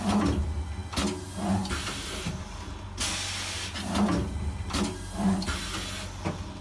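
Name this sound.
stamping press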